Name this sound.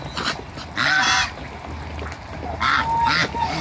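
waterfowl flock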